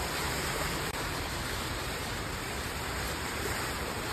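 Car driving through a flooded street, its wheels pushing through deep water with a steady rushing splash.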